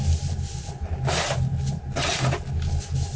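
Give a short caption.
Shredded paper rustling in several short bursts as hands spread it over a worm bin's bedding. The footage is sped up, so the rustling is quickened and higher-pitched, over a steady low hum.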